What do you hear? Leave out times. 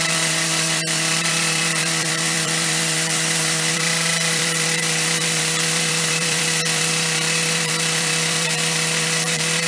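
Husqvarna 3120 XP two-stroke chainsaw with a 60-inch bar running at full throttle, held at steady revs as it rips along a log in a chainsaw mill.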